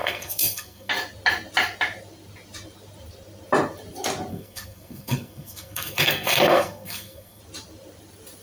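Kitchenware being handled: a wooden cutting board knocking and scraping against a plastic mixing bowl as chopped liver is pushed off it, then the blender jug and bowl being picked up. A run of short knocks and scrapes, with the loudest scrape and clatter about five and a half to six and a half seconds in.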